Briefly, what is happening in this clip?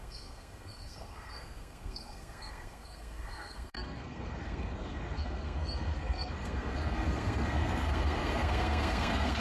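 An electric-locomotive-hauled express train approaches and passes at speed.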